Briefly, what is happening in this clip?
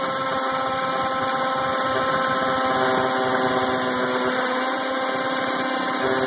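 Electric drill boring into the brick wall at the edge of a metal wall vent cap.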